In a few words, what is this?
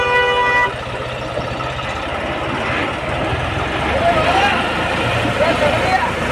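vehicle horn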